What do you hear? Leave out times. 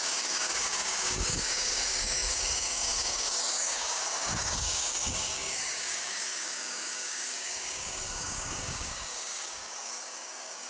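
Dyson V6 cordless stick vacuum running on its high setting: a steady high-pitched motor whine over the rush of suction.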